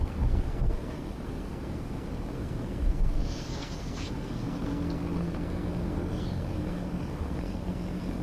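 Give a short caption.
Car heard from inside the cabin, its engine running at low speed while it makes a three-point turn.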